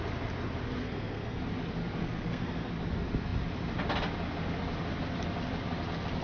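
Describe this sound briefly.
Jerr-Dan tow truck's engine running steadily at low speed as it pulls a wheel-lifted SUV around a tight turn: a constant low hum.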